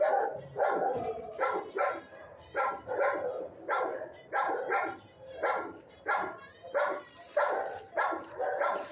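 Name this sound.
dog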